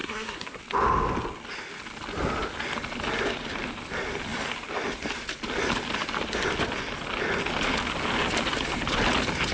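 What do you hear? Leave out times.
Mountain bike descending a rough downhill trail at race pace.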